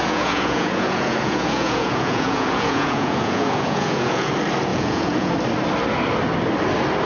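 A field of dirt late model race cars running flat out around a dirt oval. Their engines blend into one loud, steady din.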